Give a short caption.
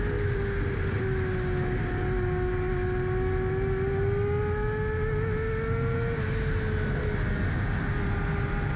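2012 Kawasaki ZX-6R's inline-four engine running through an M4 Tech 1 aftermarket exhaust while riding, its pitch rising and falling gently with the throttle and dropping suddenly a few times at upshifts. Wind rushes over the helmet camera throughout.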